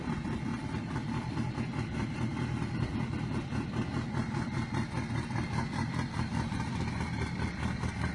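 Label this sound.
car engine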